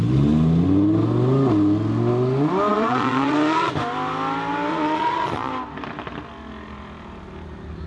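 Lamborghini Huracán Performante's naturally aspirated V10 accelerating hard, rising in pitch through three quick upshifts, then fading as the car pulls away.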